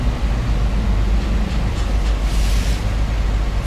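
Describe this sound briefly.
Jeep Wrangler JK on the move, its engine and tyres making a steady low rumble.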